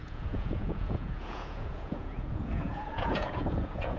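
Heavy rotator tow truck's diesel engine running at idle, a steady low rumble. Metal chain clinks about three seconds in.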